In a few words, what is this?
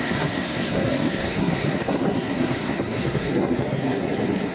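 freight train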